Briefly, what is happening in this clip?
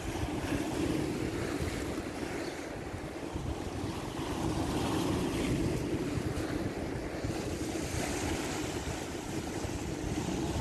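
Strong wind blowing across the microphone: a steady rushing with a gusty low rumble that swells and eases.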